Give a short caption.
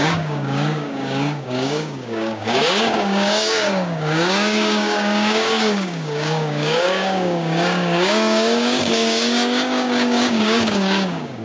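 Twin-turbocharged, nitrous-fed 8.3-litre V10 of a Dodge Viper SRT10 drift car revving hard, its pitch rising and falling over and over as the car drifts and spins donuts with the rear tyres spinning.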